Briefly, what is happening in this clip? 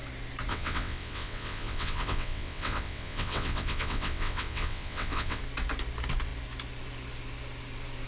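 Typing on a computer keyboard: several short runs of keystrokes, over a steady low hum.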